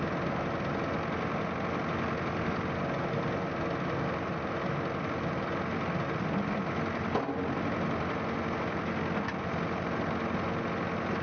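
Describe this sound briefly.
Tractor diesel engine running steadily, powering the hydraulics of a tractor-mounted backhoe as it digs sand. One brief sharp knock late on.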